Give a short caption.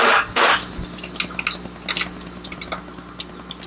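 Hands squeezing and rubbing a latex balloon with a ping pong ball inside.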